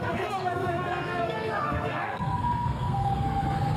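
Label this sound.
street crowd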